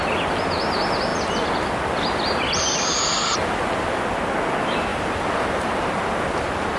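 Barred owlets in the nest cavity giving raspy, hissing begging screeches: one at the start and a longer one about two and a half seconds in, with short wavering high notes between them.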